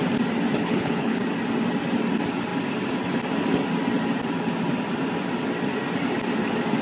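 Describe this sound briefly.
Nankai Koya Line electric commuter train running at speed, about 75 km/h, heard from inside the driver's cab. The wheels on the rails make a steady rumble, with a faint steady high tone running under it.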